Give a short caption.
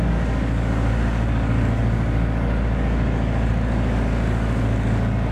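A vehicle engine running steadily with a loud, low drone.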